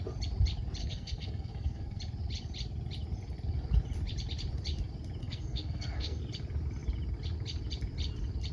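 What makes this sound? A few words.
bird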